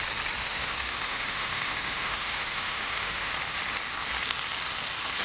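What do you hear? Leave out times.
Marinated meat sizzling and frying in a rectangular aluminium mess tin, with occasional light clicks of metal tongs against the tin.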